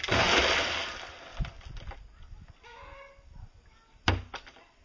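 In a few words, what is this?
plastic barrel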